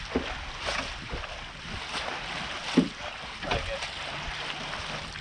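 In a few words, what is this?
water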